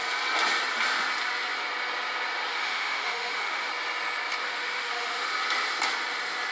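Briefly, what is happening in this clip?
Caterpillar 523B tracked feller buncher's diesel engine running steadily under load as the machine works, with sharp knocks and cracks scattered through it several times.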